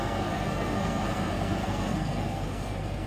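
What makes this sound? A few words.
tractor engine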